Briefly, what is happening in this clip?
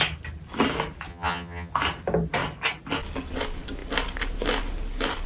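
Crisp bites and crunchy chewing of raw cucumber close to a clip-on microphone.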